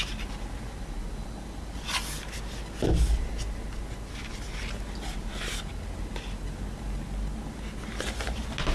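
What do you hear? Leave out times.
A cardboard CD digipak and its paper booklet handled over a wooden table: soft rustles and slides of paper and card.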